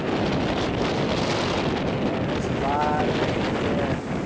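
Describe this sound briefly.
Strong wind buffeting the microphone over surf breaking and washing on a pebble beach, a steady loud rushing with no let-up.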